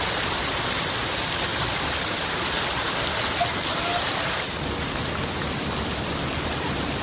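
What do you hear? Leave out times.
Heavy rain pouring onto a flooded street: a steady hiss of drops hitting standing water.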